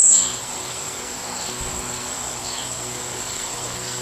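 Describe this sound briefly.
Outdoor ambience with a bird giving three short, high-pitched calls.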